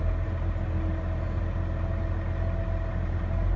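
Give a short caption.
Tractor engine running steadily under load while driving a Case IH round baler through its PTO shaft during baling.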